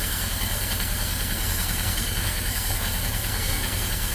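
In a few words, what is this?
motorcycle engine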